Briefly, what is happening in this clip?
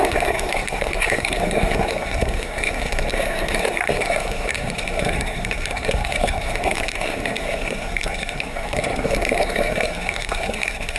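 Underwater water noise heard by a submerged camera: muffled gurgling and crackling of moving water.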